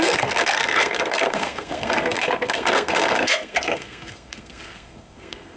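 Cardboard advent-calendar door being torn open and tissue paper rustling and crinkling, a dense crackle of rips for about three and a half seconds that then dies down.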